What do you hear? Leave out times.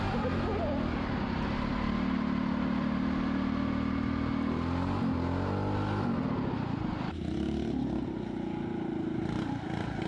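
Drift kart's 225cc engine running hard around the track, held at steady revs for stretches and revving up and down between corners.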